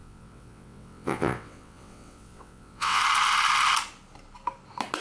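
Super 8 film cartridge knocked into the film compartment of a Revue Super 8 Pocket L camera with two sharp clicks. About two and a half seconds in, the camera gives a steady mechanical whirr that lasts about a second and cuts off sharply. A few light clicks follow as the camera is handled.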